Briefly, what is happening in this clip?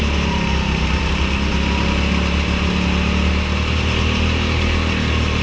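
Go-kart engine running steadily at high revs.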